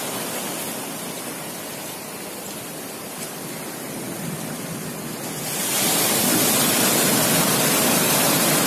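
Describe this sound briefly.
Surf breaking on a sandy beach: a steady rushing wash of waves that swells and eases.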